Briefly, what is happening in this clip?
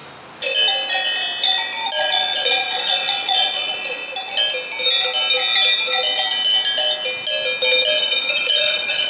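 Many cowbells on grazing cattle clanking and ringing irregularly, their tones overlapping.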